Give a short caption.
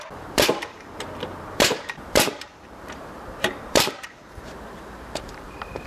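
Pneumatic framing nailer driving nails into a timber wall frame.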